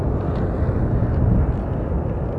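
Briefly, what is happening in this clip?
Distant rumble of a Boeing 777F's GE90 jet engines as the freighter rolls out on the runway after touchdown, a steady low roar.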